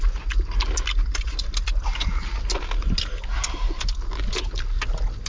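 Close-up eating sounds: lip smacking and chewing, irregular wet clicks several times a second. A brief voice sound comes near the end.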